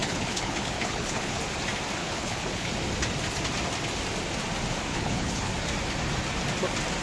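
Muddy floodwater rushing and splashing down a rocky roadside channel in heavy rain: a steady, dense rush of water with fine pattering throughout.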